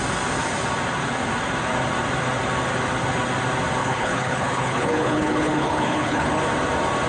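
Heavy-duty CNC lathe (Neway NL2050H) running under power: a steady mechanical hum with faint whining tones. The pitch shifts higher and the sound gets slightly louder about four and a half seconds in.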